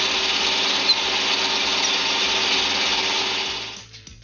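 Metal lathe running while a tailstock-held drill bit bores into the end of a spinning steel pin, making a hole to be tapped M5: a steady motor hum under a hissing cutting noise. The noise drops away about four seconds in.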